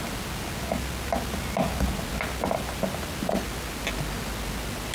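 Light, irregular clicks and taps of a miniature wooden rolling pin, small knife and fingernails handled on a metal worktop and pastry mat, about nine over five seconds, the loudest just under two seconds in.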